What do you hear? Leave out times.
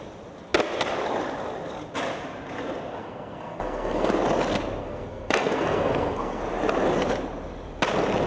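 Skateboard wheels rolling and carving through a concrete bowl, the rolling noise swelling and fading in surges. Sharp clacks and knocks of the board hitting the concrete come several times.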